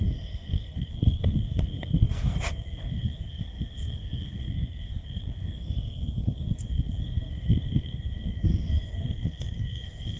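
A steady high-pitched trilling chorus of small calling animals over a low, irregular rumble, with a few faint clicks.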